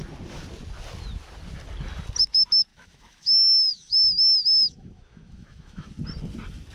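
Footsteps swishing through dry grass, then a dog-training whistle: three short pips about two and a half seconds in, followed a moment later by a longer blast with a few dips in pitch, the stop signal on which the springer spaniel drops.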